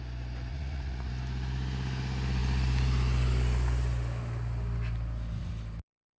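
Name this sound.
car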